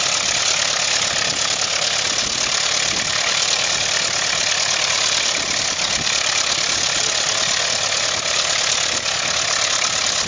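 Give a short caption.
Reproduction 1909 Wright Military Flyer's water-cooled four-cylinder engine running steadily, turning the aircraft's twin chain-driven propellers.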